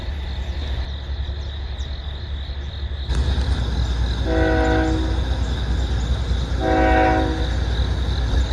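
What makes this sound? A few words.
train horn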